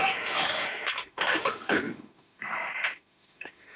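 Handling noise from a Fluke 8810A multimeter's circuit-board assembly and a loose flat panel being moved about on a workbench: irregular scraping and rustling with several sharp knocks, one near the end.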